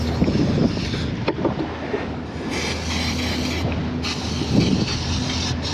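Aerosol can of Tectyl rust preventative hissing in a few short spray bursts from about two and a half seconds in, coating the bare cylinder bores of an outboard block against rust. A steady low hum runs underneath.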